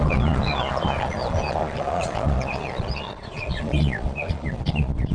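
Yellow-breasted bunting and other small songbirds singing: a dense run of short, high chirps and whistles. Beneath it run low thuds and rumble from people walking on the wooden boardwalk.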